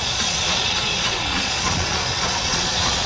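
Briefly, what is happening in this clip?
BR Standard Class 5 4-6-0 steam locomotive approaching slowly with its train, steam hissing steadily and growing louder as it nears.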